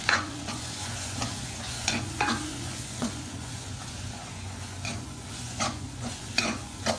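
Onion-tomato masala sizzling in a pan while it is stirred with a steel spoon, with chilli powder being fried into it. The spoon scrapes and knocks against the pan a dozen or so times at an uneven pace.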